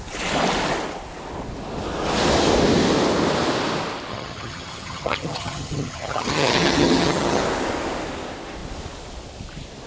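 Small sea waves breaking and washing up over a stony shore, the surge swelling and fading three times, with wind rumbling on the microphone.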